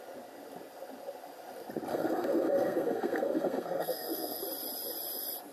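Underwater water noise picked up through a camera housing: a steady rushing hiss that swells louder for about two seconds in the middle. A thin high whine comes in about four seconds in and stops shortly before the end.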